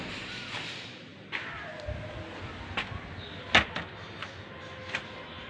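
uPVC sliding door being worked by its handle and slid open: a sharp knock at the start, then a few scattered clicks and knocks, the loudest about three and a half seconds in.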